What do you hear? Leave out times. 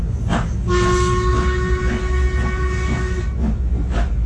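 Steam locomotive hauling the Jacobite train.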